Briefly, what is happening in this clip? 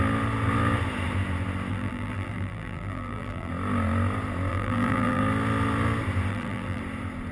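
ATV engine being ridden hard along a dirt trail, revving up and falling back again and again, with wind rushing over the helmet-mounted microphone.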